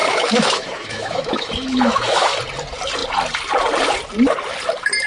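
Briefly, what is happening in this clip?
Water splashing and trickling in irregular bursts as a dog is washed by hand in a stone water trough.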